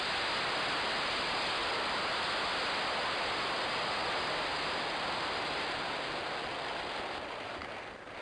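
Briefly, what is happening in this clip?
Steady rush of wind and propeller heard from on board a radio-controlled model Sopwith Pup in flight, with a faint engine tone that wavers.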